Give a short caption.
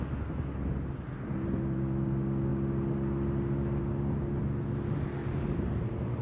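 Car engine running as the car drives along at city speed, heard through an open side window over road and wind noise.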